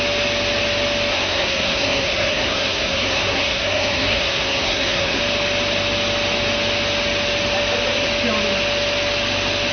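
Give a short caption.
Sliding-table table saw running steadily, its motor and spinning blade giving a constant whine over a dense hum.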